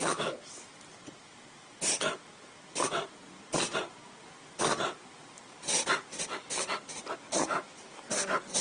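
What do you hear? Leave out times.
Four-month-old basset hound puppy reverse sneezing.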